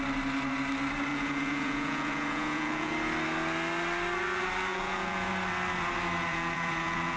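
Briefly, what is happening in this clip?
Kawasaki ZX636R sport bike's inline-four engine running hard under race load, heard from on board, its note climbing and falling with throttle and dropping abruptly at gear changes, over a steady rush of wind and road noise.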